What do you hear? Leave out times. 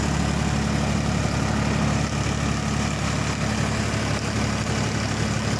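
Tractor's diesel engine running at a steady speed, driving a belt-and-pulley generator, one constant drone.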